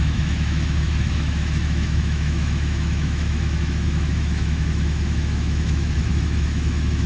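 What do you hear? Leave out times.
Farm tractor engine running steadily, with a strong low rumble.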